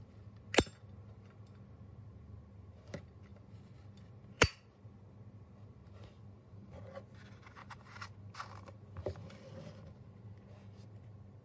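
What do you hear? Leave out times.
Zippo lighter's hinged metal lid being flipped open and snapped shut again and again.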